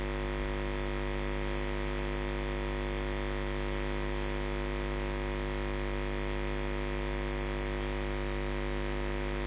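Steady electrical mains hum with a buzz of many evenly spaced overtones, unchanging throughout.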